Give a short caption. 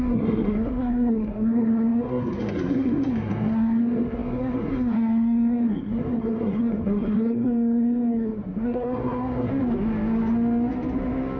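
Peugeot 208 R2 rally car's 1.6-litre four-cylinder engine running hard, heard from inside the cabin, its revs climbing and falling over and over with gear changes and lifts for corners.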